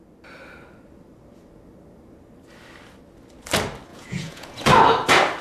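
A spiral notebook smacked shut, then two loud thuds about half a second apart as it is slammed down and thrown aside.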